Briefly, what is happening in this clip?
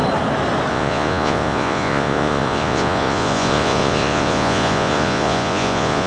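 Steady engine noise, with a faint engine pitch drifting slowly up and down.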